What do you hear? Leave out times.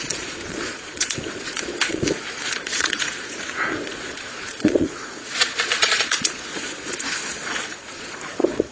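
Airsoft gunfire.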